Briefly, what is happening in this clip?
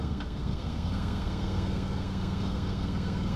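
Vehicle engine running steadily on the road, a loud low hum with road noise. The engine note shifts a few times as speed changes.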